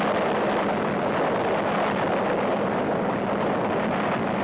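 A steady, loud rumbling roar with no breaks, dubbed onto the film as the sound of an atomic bomb's mushroom cloud boiling upward.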